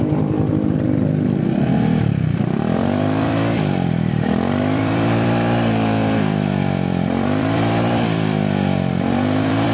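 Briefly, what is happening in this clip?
A Yamaha XMAX 250's single-cylinder four-stroke engine is revved again and again.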